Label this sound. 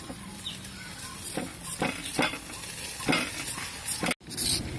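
knife peeling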